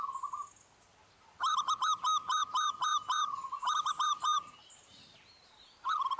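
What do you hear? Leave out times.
Zebra dove (perkutut) cooing.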